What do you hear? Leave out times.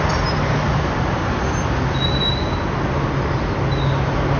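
Steady freeway traffic noise from slow, heavy traffic including big trucks.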